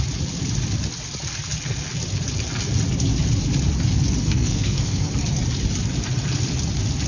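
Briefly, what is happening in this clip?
Hailstorm: hail and rain pelting down in a steady dense rush, with many sharp ticks of hailstones striking.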